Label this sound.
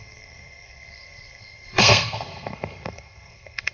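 gun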